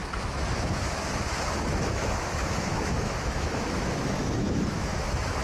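Class III river whitewater rushing steadily, with wind buffeting the microphone.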